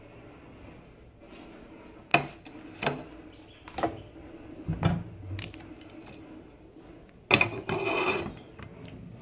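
Handling noise on a phone's microphone: a string of sharp knocks and clicks, then about a second of louder rustling, as of cloth rubbing against the phone.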